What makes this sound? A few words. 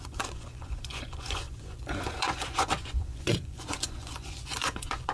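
plastic packaging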